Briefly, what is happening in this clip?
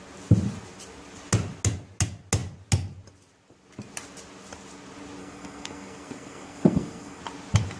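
Sharp metal knocks and taps as the crankcase of a 1975 Johnson 4 HP two-stroke outboard powerhead is worked apart by hand and with tools.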